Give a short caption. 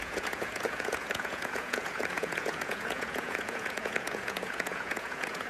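Audience applauding steadily, a dense crowd of clapping hands.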